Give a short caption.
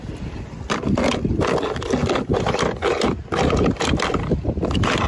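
Water sloshing.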